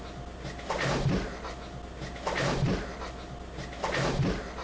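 A heavy thump with a clatter, as of a wheeled chair and a person tipping over onto a carpeted floor, repeated four times in near-identical form about a second and a half apart over a steady low hum.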